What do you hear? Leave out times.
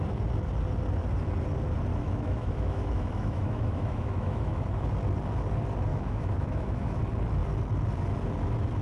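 Harsh, loud, unbroken noise from contact microphones: a calculator scraped against sandpaper on top of a TV set, together with an angle grinder cutting holes through a car tyre, amplified into one dense wall of rumble and grind with a few steady tones running through it.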